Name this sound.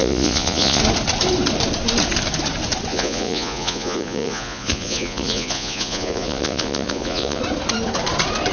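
pigeon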